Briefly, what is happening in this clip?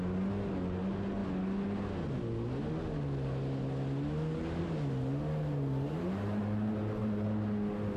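Motorboat engine running hard.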